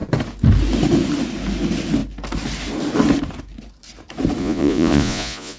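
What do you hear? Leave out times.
Brown wrapping paper being unrolled and handled over a cardboard box, crinkling and rustling in long stretches. A few sharp knocks of the roll or box on the table.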